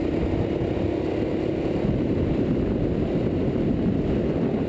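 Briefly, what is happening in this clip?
Racing kart engine heard close up from the kart itself, running hard throughout.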